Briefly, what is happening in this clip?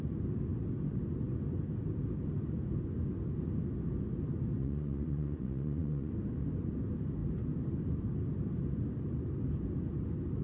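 Steady low drone inside the cabin of an Airbus A321-231 in flight: its IAE V2500 engines and the airflow heard through the fuselage, with no change in pitch or level.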